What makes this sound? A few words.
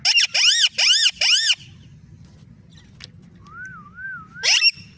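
parakeet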